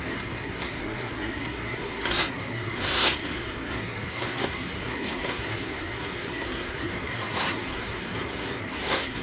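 Plastic poly mailer bag crinkling as it is handled and opened: a few short rustles, the loudest two about two to three seconds in, over a steady room hum.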